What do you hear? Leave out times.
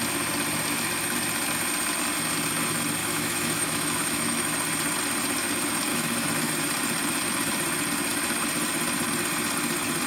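Warco lathe running steadily, with a 10 mm end mill in the headstock collet milling a flat on a clamp bolt. A constant machine hum with a thin high whine above it.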